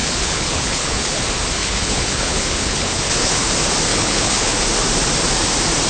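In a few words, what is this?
rain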